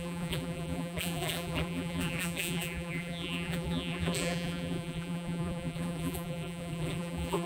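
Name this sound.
bird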